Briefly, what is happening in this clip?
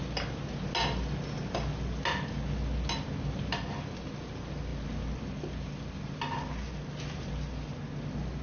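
Meatballs frying in a pan of oil with a faint steady sizzle, while a metal utensil clinks sharply against the frying pan and plate about a dozen times at irregular intervals as the fried meatballs are lifted out.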